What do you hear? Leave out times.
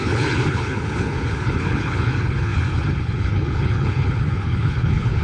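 Turbofan engines of a twin-engine regional jet running on the runway.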